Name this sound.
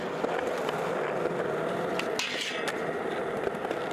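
skateboard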